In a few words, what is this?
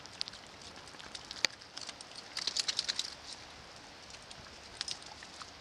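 rain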